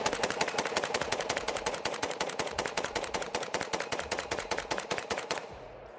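Desert Tech MDRX bullpup rifle with the Micron conversion kit's 11.5-inch barrel firing a rapid, even string of shots, about five a second, stopping a little over five seconds in.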